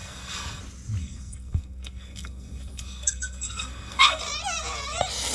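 Dog whining and whimpering in a cluster of high, wavering cries in the middle and later part, begging for the food being eaten.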